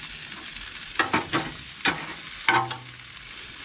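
Jerk chicken sizzling steadily on the wire grate of a drum grill. A metal spatula scrapes and clinks against the grate about five times in the middle as the chicken is turned.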